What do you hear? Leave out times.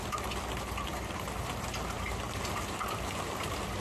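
Rain on a corrugated metal roof, heard from underneath: a steady wash of rain with scattered louder drop ticks.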